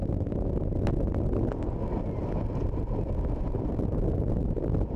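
Steady rushing noise of Horseshoe Falls heard close up from the water, mixed with wind buffeting the microphone.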